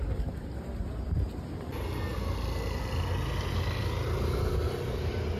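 Outdoor street ambience: a steady low rumble of traffic, with a single thump about a second in.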